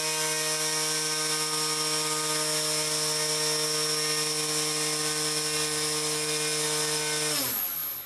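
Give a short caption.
RaceStar BR1811 2000KV brushless motor spinning a GWS 5x4.3 propeller.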